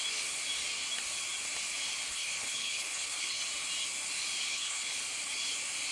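Steady outdoor ambience at the shore: an even high hiss with a faint, wavering high-pitched tone running through it, and no sudden sounds.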